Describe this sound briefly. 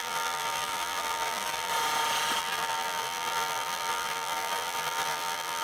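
Electric ice cream maker's motor churning the canister in its ice-packed bucket: a steady, even mechanical whine with a gear whir.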